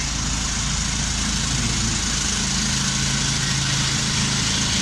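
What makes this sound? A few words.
locomotive engine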